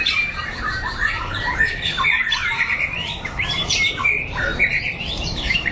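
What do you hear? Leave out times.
White-rumped shama singing: a near-continuous stream of short whistled and chirping notes, some sliding up or down in pitch.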